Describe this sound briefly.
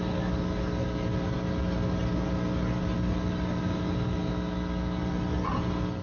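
Steady electrical buzz and hum on an open audio line, a stack of fixed tones.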